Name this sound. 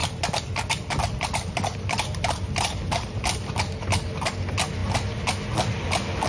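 horse hooves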